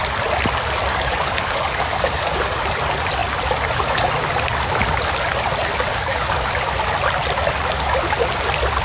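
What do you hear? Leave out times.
A small creek babbling steadily, with soft rain falling and scattered fine ticks of drops.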